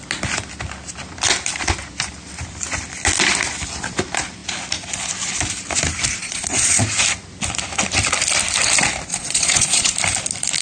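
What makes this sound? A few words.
foil wrapper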